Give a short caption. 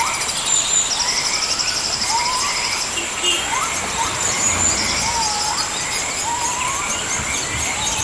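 Forest ambience at dusk: birds give many short, rising chirps, over a steady high-pitched insect whine and now and then a rapid high insect trill.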